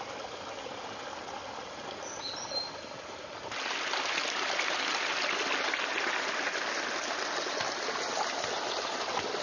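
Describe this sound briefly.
Forest ambience: birds chirping over a steady high whine, with a few sharp knocks.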